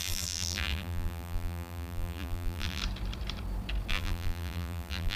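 Computer keyboard typing: a quick run of keystrokes at the start, a pause, then scattered keystrokes in the second half, over a low steady background hum.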